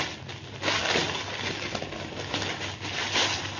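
Plastic packaging bag crinkling and rustling in irregular bursts as clothes are handled and pulled out of it.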